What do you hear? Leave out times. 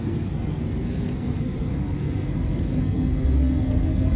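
Boeing 737-800's CFM56-7B turbofan engines spooling up to takeoff thrust, heard from inside the cabin.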